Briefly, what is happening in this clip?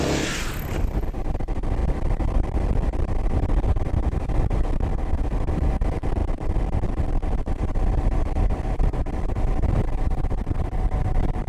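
Kawasaki KLR 650 single-cylinder dual-sport motorcycle cruising on a paved highway: steady wind rush over the microphone with the engine running underneath.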